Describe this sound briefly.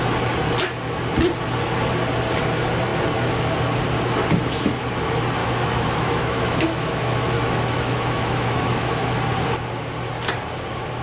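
Steady mechanical hum with a low tone and a fan-like hiss. On top of it come a few light clicks, knocks and rustles as the fridge/freezer's insulated cover is pulled back and its lids are opened.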